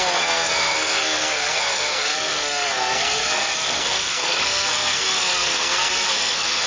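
Chainsaw cutting through the branches of a felled tree, the engine running without pause, its pitch rising and falling as the chain bites and frees.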